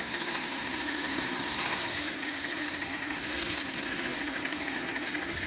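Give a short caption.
Pressure washer running with a foam cannon spraying snow foam: a steady motor hum under the hiss of the spray.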